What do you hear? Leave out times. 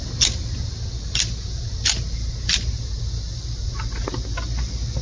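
Sharp clicks from an OTF automatic knife being handled and tested.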